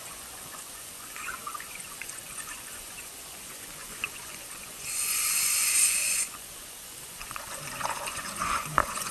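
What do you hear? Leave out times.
Scuba regulator exhalation.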